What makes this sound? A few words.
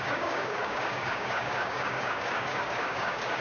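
crowd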